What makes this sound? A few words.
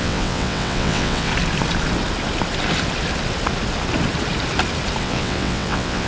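boat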